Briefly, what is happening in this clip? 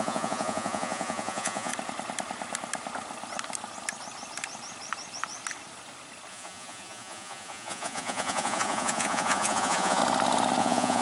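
Chinese D30 single-cylinder diesel engine on a water-channel digging machine running under way through a muddy field.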